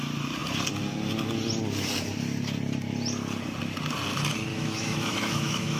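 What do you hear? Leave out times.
A steady engine-like drone, wavering slightly in pitch, with faint scraping as a plastic toy dump truck is pushed through wet sand.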